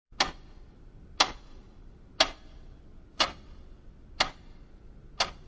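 A clock ticking steadily, one sharp tick a second, six ticks in all, over a faint low hum. The ticking comes in out of dead silence just under half a second in.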